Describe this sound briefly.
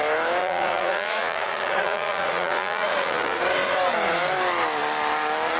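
Open-wheel racing buggy's engine revving hard on a timed run, its pitch surging up and down again and again as the throttle is worked.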